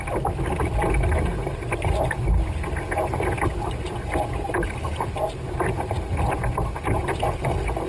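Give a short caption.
Water splashing and lapping against the hull of a Libra sea kayak under way.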